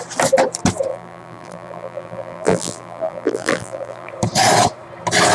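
Cardboard trading-card boxes being handled and slid against each other: a string of short dry scrapes, with one longer rub of about half a second near the end, as the Topps Finest mini boxes are moved about.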